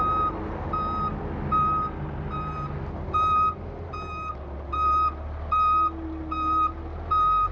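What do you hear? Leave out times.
A vehicle's reversing alarm beeping in an even, steady rhythm over the low running of a heavy diesel dump truck engine as the truck manoeuvres.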